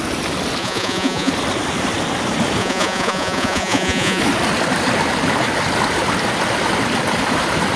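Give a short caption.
Stream water flowing steadily.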